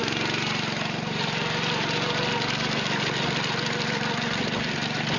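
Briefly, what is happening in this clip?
Small single-cylinder petrol engine of a walk-behind power tiller running steadily while it tills a flooded paddy field.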